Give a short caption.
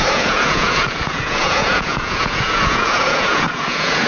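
Mountain bike riding over a rough dirt trail, heard through a helmet-mounted action camera: steady wind rumble on the microphone with a constant stream of crackling knocks and rattles from the bike and the camera mount jolting over the ground.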